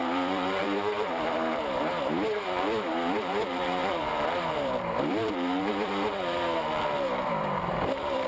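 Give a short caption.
Honda 250 four-stroke single-cylinder motocross engine, heard close up from a handlebar-mounted camera. It revs up and drops back over and over as the bike is ridden hard around the track.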